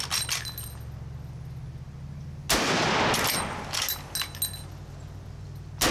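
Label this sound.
rifle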